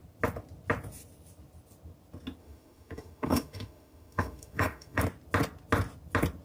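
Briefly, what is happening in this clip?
Kitchen knife tapping on a wooden cutting board as imitation crab sticks are sliced into thin strips.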